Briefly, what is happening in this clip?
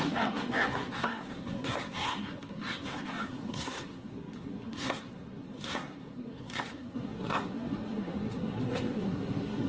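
Kitchen knife cutting vegetables, including broccoli, on a wooden cutting board: scattered, irregular sharp knocks of the blade against the board over a steady low background hum.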